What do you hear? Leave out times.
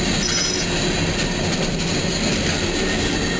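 Empty coal cars of a freight train rolling past on a curve: a steady rumble of steel wheels on rail.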